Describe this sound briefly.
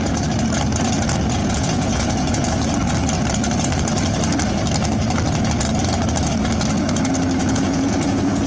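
Fox-body Ford Mustang drag car's engine idling loudly and steadily while it creeps up to stage.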